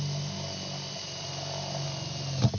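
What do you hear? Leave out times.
Cordless drill with a 1-inch spade bit boring through the plastic bottom of a planter pot, its motor running steadily under load.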